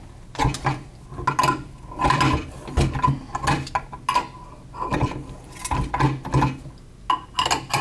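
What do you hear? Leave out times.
Steel wrenches clinking and knocking against a metal probe fitting as it is loosened: many irregular sharp metallic clicks.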